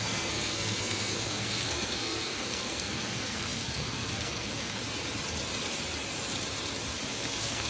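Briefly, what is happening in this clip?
N gauge model trains running on the layout's track: a steady, even whirring and rolling noise with a hiss-like top.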